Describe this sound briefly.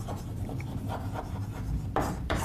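Chalk tapping and scraping on a chalkboard as words are written.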